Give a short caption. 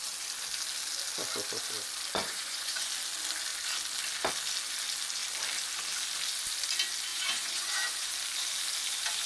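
Chicken breasts sizzling steadily in a hot cast iron skillet. A few sharp metallic clicks and a brief ring come from steel tongs striking the pan as the pieces are turned over.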